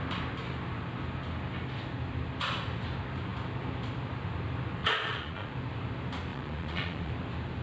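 A few knocks and clanks from climbing a metal stepladder and handling a ceiling fluorescent light fixture, the loudest a little over halfway through, over a steady low hum.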